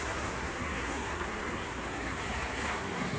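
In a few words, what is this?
ocean waves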